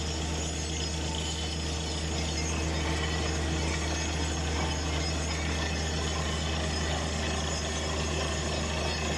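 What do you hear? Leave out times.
Truck-mounted borehole drilling rig running steadily, its engine and compressor giving a constant low drone. Over it is the hiss of water and cuttings being blown up out of the borehole around the drill pipe.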